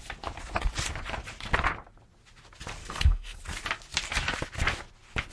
FX Paper moving but not folding
moving leaflets of paper around... pretend to write something on them too for some shi shi shi.